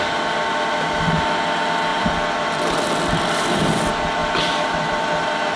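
Polishing machine's motor running steadily while a rusty steel bar is pressed hard against the spinning felt wheel loaded with polishing paste, grinding and rubbing against it with a few dull knocks. This is the felt being dressed with the bar's edge to break in its abrasive coating before polishing.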